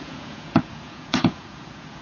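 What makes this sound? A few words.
computer mouse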